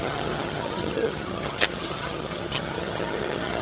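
Things being handled inside an open car boot: two light clicks or knocks, one a little under two seconds in and one near three seconds, over a steady outdoor hum with faint voices.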